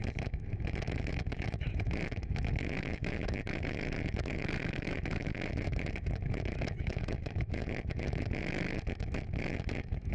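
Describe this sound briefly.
Bicycle being ridden over rough ground: a dense, continuous rattle and clatter over a steady low rumble.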